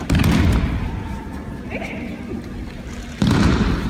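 Two loud breakfall slaps of bodies hitting tatami mats as aikido partners are thrown, about three seconds apart, each echoing in a large hall.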